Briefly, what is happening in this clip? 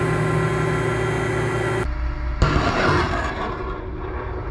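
Rocket launches from an M142 HIMARS heard from inside its cab.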